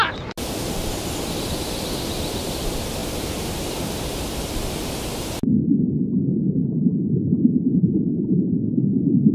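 A short king penguin call right at the start, then a steady hiss of water noise; a little before halfway it changes to a muffled low underwater rumble.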